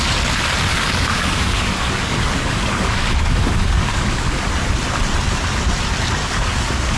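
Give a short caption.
Splash-pad fountains spraying and splashing into a shallow pool.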